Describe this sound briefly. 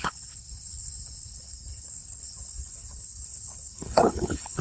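A steady, high insect drone from the surrounding forest, with scattered rustles and a few sharp clicks.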